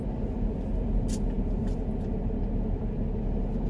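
Steady low rumble inside a car's cabin from the engine and road, with a few faint clicks.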